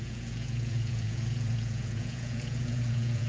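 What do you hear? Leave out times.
An engine running steadily, a low even hum that holds its pitch.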